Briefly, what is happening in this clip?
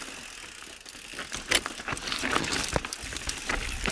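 Mountain bike riding over rough trail: chain and frame rattling with many quick clicks and knocks over a low rumble of tyres and wind.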